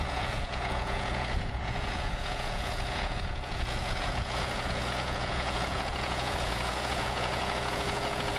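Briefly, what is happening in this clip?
New Holland TK4060 crawler tractor's diesel engine running steadily under heavy load while pulling a vibrocultivator through tilled soil.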